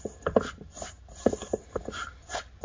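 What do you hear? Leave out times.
Metal spoon stirring a thick, wet mushroom-and-flour batter in a stainless steel bowl. A few light clicks come first.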